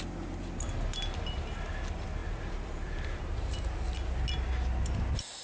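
Metal climbing hardware, cams and carabiners, clinking now and then over a steady low rumble on the camera microphone. The sound cuts off suddenly shortly before the end.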